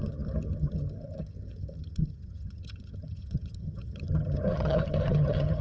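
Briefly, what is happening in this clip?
Muffled underwater water noise picked up through a camera housing as a spearfisher swims over seagrass.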